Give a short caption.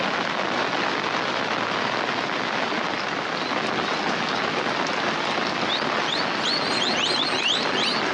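Steady rain falling, a dense even hiss.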